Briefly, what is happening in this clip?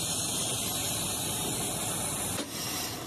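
Workshop noise.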